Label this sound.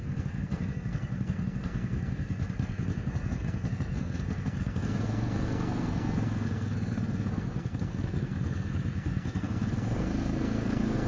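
ATV engine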